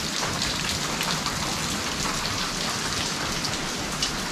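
Water dripping from a cave's rock overhang: a steady patter of many small drops.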